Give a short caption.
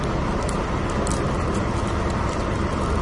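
Foil Pokémon booster pack wrapper being torn open by hand.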